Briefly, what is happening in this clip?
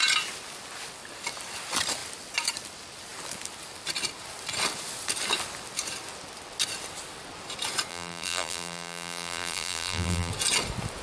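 Wooden pole and shovel scraping and poking through ash, embers and loose soil in a fire pit, with irregular crunches and clatters.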